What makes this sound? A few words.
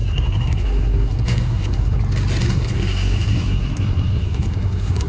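dog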